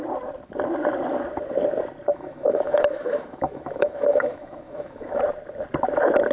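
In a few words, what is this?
water splashing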